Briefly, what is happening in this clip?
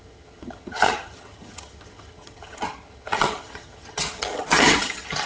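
Small cardboard gift box being handled and opened by hand: scattered taps, scrapes and rustles of card with a few sharper clicks.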